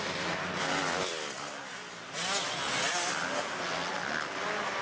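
Motocross bike engines revving hard, their pitch rising and falling over and over as the bikes accelerate and back off.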